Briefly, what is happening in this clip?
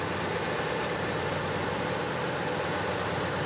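Norfolk Southern GE diesel locomotives, a C44-9W leading a C40-8W, passing close by in high throttle.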